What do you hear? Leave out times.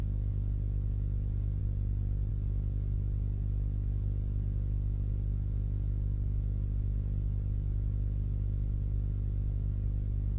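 Steady low electrical hum, buzzy with many evenly spaced overtones, unchanging in pitch and level.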